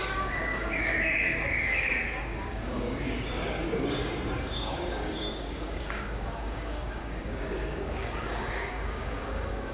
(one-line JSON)
{"title": "Husemannstr, Berlin, Germany - Second backyard, spring, birds, tenants", "date": "2014-05-25 13:43:00", "description": "Second backyard, spring, birds, vacuum cleaner", "latitude": "52.54", "longitude": "13.42", "altitude": "60", "timezone": "Europe/Berlin"}